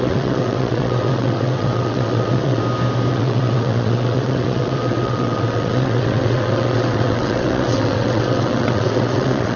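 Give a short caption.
Refrigeration equipment running with a steady low machinery hum and a faint high tone that comes and goes.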